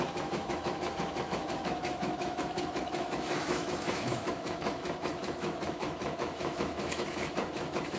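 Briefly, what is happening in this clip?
CNY E960 computerised embroidery machine stitching a design.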